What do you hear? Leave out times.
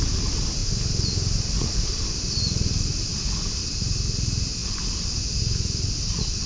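Tabby cat purring as it is stroked, a low pulsing rumble.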